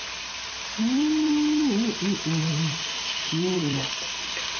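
Freshly grilled lamb rib chops sizzling steadily on the hot grill grate of a Ninja Foodi Grill.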